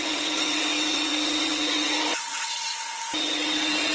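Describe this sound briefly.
HILDA 600W handheld electric air blower running: a steady high motor whine over rushing air.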